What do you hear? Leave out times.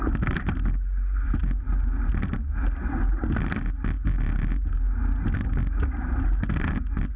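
Rowing shell under way: water rushing along the hull and wind rumbling on the camera microphone.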